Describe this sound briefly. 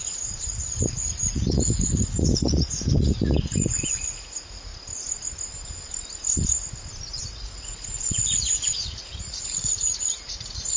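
Insects chirping in a continuous, high-pitched, rapidly pulsing chorus.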